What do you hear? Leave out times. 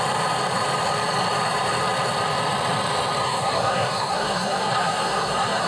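Brazing torch flame hissing steadily as it heats the brazed copper pipe joints on an air-conditioner compressor, melting them loose so the faulty compressor can be removed.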